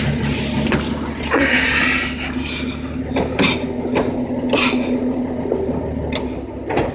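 Ford pickup's engine idling with a steady hum, under a series of short knocks and rustles as someone climbs into the cab; the hum drops away suddenly just before the end.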